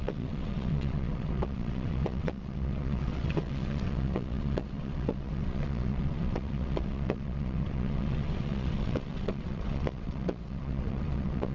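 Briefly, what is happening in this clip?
Fireworks display: a rapid, continuous run of bangs and crackles from launching and bursting shells, over a steady low rumble.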